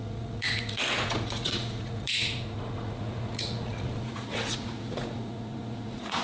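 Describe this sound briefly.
Hand tools clicking and clinking as they are picked up and set down on a workbench, a few sharp knocks among them, over a steady low electrical hum.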